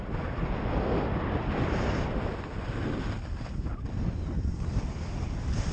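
Wind buffeting the camera's microphone during a downhill ski run, mixed with the sound of Rossignol skis sliding through snow.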